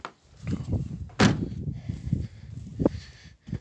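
A few sharp knocks and clunks as a metal part is handled and set in place on a truck cab, the loudest about one and a half seconds in, over low handling noise.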